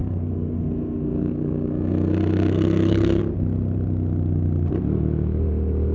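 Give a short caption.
Motorcycle engine under way, its note climbing and dropping several times as it revs, with a few sudden shifts in the sound.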